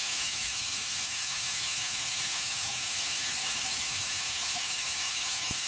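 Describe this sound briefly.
Genova Maverick Big Dipper rear hub's six-pawl freehub making its loud cricket-like buzz as the rear wheel coasts freely. It is a dense, rapid run of ratchet clicks whose pitch slowly falls as the wheel gradually loses speed.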